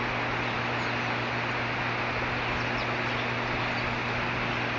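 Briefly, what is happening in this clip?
Steady noise of a long freight train passing, over a constant low hum, with a few faint, short high chirps from a juvenile osprey.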